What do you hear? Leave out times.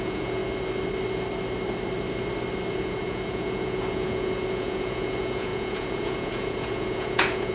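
Steady electrical hum and hiss.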